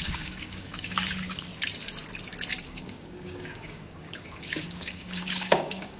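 Water poured from a basin splashing and trickling over rusty carpenter's pincers held in a rubber-gloved hand, with drips onto concrete as the tool is rinsed. A single sharp tap a little before the end.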